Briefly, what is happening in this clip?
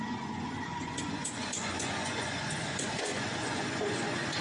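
Steel parts clinking and knocking as they are handled and set on a steel tractor front blade frame.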